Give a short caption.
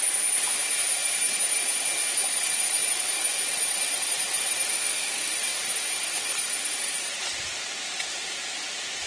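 Jungle insects, likely cicadas, droning steadily.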